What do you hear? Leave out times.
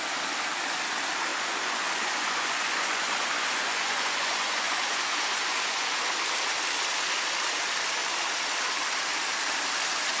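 Water spilling over the rock ledge below a concrete dam spillway in small falls, a steady loud rush.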